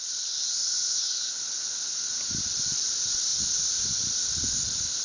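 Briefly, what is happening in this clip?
Dense chorus of 13-year periodical cicadas: a loud, steady, high-pitched buzz from countless insects at once, with a lower steady whine beneath it.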